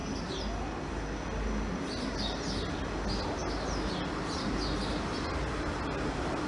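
Small birds chirping repeatedly in short, falling chirps over a steady low rumble from trains moving through the station.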